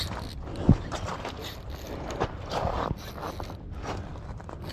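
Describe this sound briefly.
Daiwa saltwater spinning reel being cranked close to the microphone, with irregular crunching and scraping clicks from the reel and handling.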